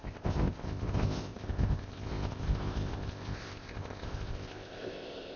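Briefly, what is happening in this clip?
Shredded wood mulch pouring out of a plastic bag onto a garden bed: a dense, crackling rustle, mixed with the crinkle of the plastic bag as it is tipped and shaken.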